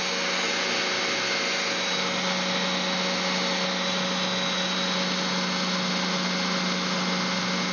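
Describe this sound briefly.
Food processor motor running steadily at full speed, its blade churning biscuits and butter into crumbs.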